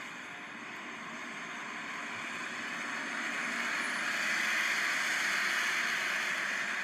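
A bus driving past. Its engine and tyre noise is a broad rush that swells to a peak about four and a half to five and a half seconds in, then fades.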